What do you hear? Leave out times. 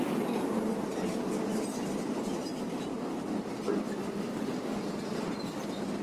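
Heavy diesel trucks passing close by on a highway: a steady, loud rush of engine and tyre noise that swells several times as trucks go past.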